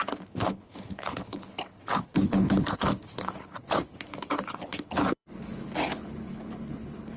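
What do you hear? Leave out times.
Hands squeezing and stretching slime: rapid, irregular sticky clicks and pops from squished fluffy slime.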